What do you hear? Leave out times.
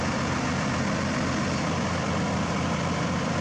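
Heavy truck's diesel engine running steadily with an even, low pulsing beat, powering the self-loader's hydraulic legs as they raise the truck's front end.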